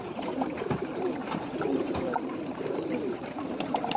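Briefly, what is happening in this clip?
Domestic pigeons cooing in a low, wavering murmur while pecking grain from a clay bowl.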